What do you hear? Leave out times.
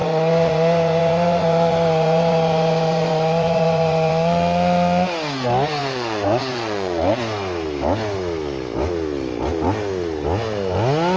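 Gas chainsaw revved up and down in quick blips.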